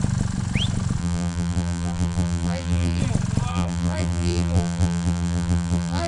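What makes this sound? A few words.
motorcycle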